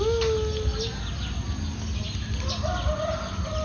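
A rooster crowing twice: a rising call held for about a second at the start, then a second, stepped crow near the end, over a steady low rumble.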